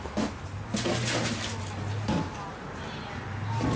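Short, sharp knocks over a steady low hum, the loudest a little past halfway; among them is a cricket bat striking the ball for a single. Brief voices come and go.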